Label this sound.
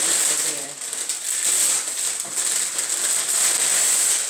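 paper bag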